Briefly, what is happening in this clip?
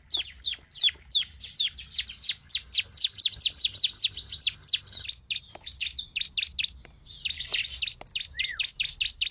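Bar-winged prinia (ciblek) singing.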